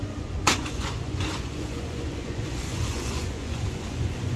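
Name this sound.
machete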